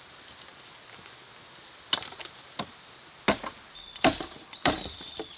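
Hatchet chopping thin wooden poles to length against a log: a series of sharp, irregularly spaced wooden chops.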